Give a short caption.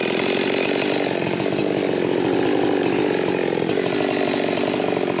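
Husqvarna 562 XP two-stroke chainsaw running: first at a low, rough idle.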